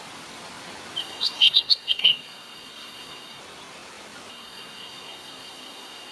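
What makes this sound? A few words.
bird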